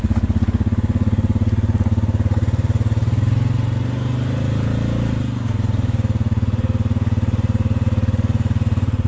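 ATV (four-wheeler) engine running while being ridden. The engine eases off briefly near the middle, then picks back up.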